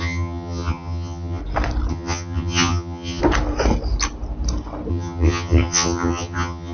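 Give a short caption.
Close-miked chewing and wet lip smacks of spicy chicken isaw (chicken intestines) and rice eaten by hand, with many small sticky mouth clicks. A faint steady hum runs underneath.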